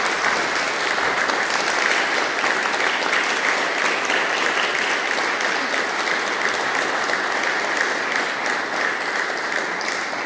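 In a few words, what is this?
applause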